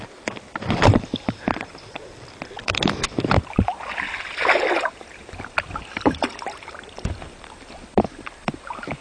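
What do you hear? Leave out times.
Paddles dipping and splashing in river water as a small paddled boat moves along, with irregular sharp knocks and splashes.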